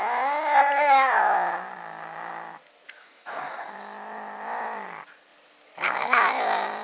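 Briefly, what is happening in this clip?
Domestic cat growling and yowling over a duck bone it is eating.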